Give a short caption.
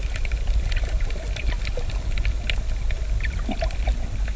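Underwater sound picked up by a camera held below the surface: a steady low rumble of water movement, with scattered faint clicks and crackles throughout.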